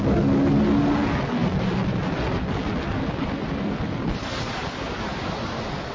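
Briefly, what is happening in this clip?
Kawasaki Ninja 650's 649 cc liquid-cooled parallel-twin engine running hard on track, its note shifting up and down in pitch with the throttle and gear changes, under heavy wind rush on the microphone.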